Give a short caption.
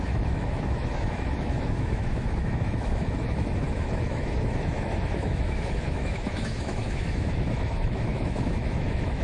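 Express passenger train running at speed, heard from inside an LHB coach by an open door or window: a steady, loud rumble of the coach wheels on the rails.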